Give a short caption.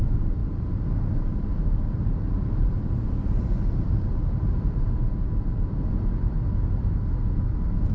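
In-cabin sound of a 2021 Perodua Ativa 1.0 Turbo cruising: its three-cylinder turbo engine and the tyres make a steady low rumble.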